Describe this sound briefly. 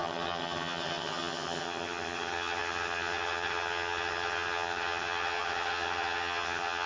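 CNC wood-turning lathe running and cutting a spinning wooden blank: a loud, steady machine whir with cutting noise.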